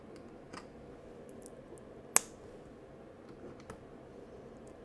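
Plastic LEGO pieces clicking and tapping as they are handled and pressed onto a baseplate, with one sharp, much louder click about two seconds in.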